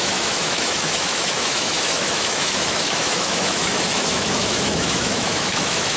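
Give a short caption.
Heavy rain pouring onto a wet paved courtyard, a steady dense hiss of drops splashing into standing water.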